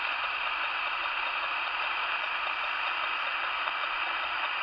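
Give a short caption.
Steady static hiss from an Alan 8001 CB radio's speaker, receiving with no station talking between transmissions.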